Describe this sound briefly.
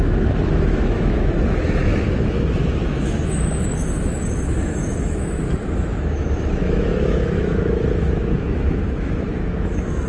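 Road traffic on a busy city avenue: cars and a city bus going by.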